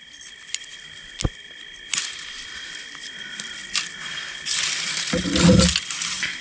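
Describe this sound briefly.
A small fire of dry twigs and brush being lit: scattered sharp snaps and crackles and some rustling as the twigs are handled and catch. Under it runs a steady, high, two-pitched chirring of night insects.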